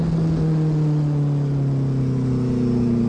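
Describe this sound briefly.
Motorcycle engine running under way, its pitch sinking slowly as the bike eases off.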